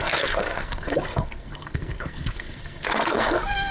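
Water splashing at the side of a boat as a hooked zander is brought up to be taken by hand: a splash just after the start, a smaller one about a second in and a louder one about three seconds in. A short high tone follows near the end.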